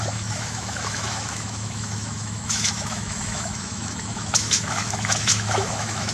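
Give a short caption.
Muddy water sloshing and splashing as a woven bamboo basket is dipped and dragged through a shallow pond.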